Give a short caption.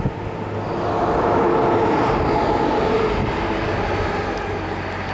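A vehicle passing out of view.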